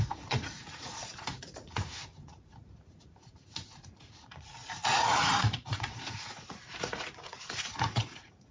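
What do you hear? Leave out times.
A Firbon sliding-blade paper trimmer cutting a sheet of printed sticker paper.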